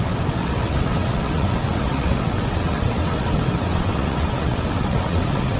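Large waterfall plunging into a pool below: a steady, loud rush of falling water, deepest in the low end, with no change.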